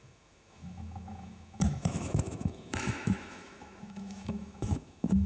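Handling noise on a lectern microphone: a quick run of sharp knocks, taps and clicks about one and a half seconds in, with a few more later, over a low rumble picked up close on the mic as someone settles at the lectern and handles it.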